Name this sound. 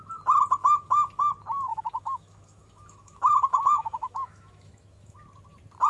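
zebra dove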